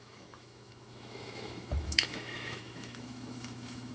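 Handling noise from a Neewer GM27 tripod fluid head being panned by its handle: mostly quiet, with a soft thump about two seconds in and a sharp click just after it.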